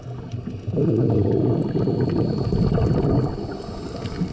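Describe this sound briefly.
Underwater sound of a scuba diver breathing through a regulator.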